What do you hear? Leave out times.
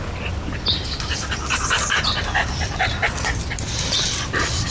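Small dogs panting and sniffing close by, with a few short, louder sounds scattered through.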